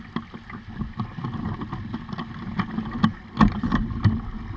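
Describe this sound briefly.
Aboard an ISO sailing dinghy under way: wind rumbling on the microphone and water rushing past the hull, with scattered sharp knocks from the boat and its fittings throughout.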